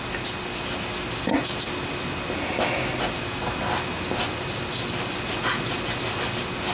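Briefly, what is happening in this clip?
Pencil-style eraser stroking quickly across drawing paper, lifting highlights out of the charcoal shading of the hair: faint, scratchy strokes coming in quick clusters, with a light tap now and then.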